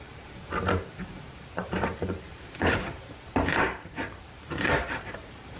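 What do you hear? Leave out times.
Chef's knife dicing a yellow bell pepper on a plastic cutting board.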